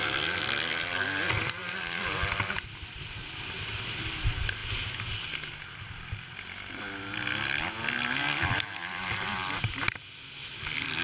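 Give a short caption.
Motocross bike engine heard from the rider's helmet, revving up hard and dropping back again and again as it accelerates and shifts through the gears, with wind rushing over the helmet.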